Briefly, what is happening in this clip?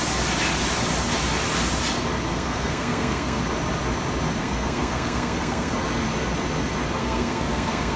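Dainichi DL65 CNC lathe running with its spindle turning, a steady machine noise with a low hum.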